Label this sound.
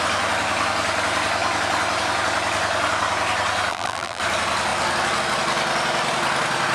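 motorcycle engine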